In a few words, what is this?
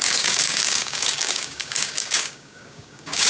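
plastic packaging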